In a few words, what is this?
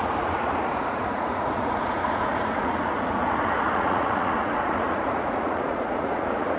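train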